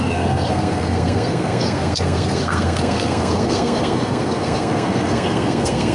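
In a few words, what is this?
monkey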